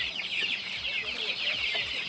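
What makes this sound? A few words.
chicks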